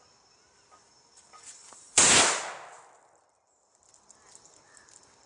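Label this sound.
firework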